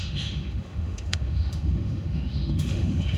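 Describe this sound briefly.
Low steady rumble inside a passenger train carriage as the train pulls out of a station.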